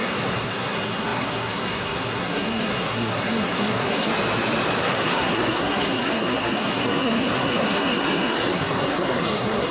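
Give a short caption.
R160 subway train running past at speed through the tunnel, a loud steady rumble of wheels on rail with long, drawn-out high-pitched wheel squeal over a low steady hum.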